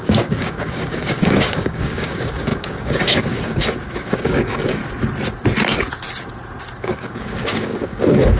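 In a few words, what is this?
paper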